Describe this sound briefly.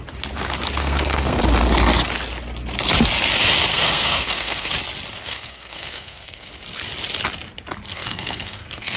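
Clear plastic bags crinkling and rustling in stretches as bagged yarn skeins are handled and moved about.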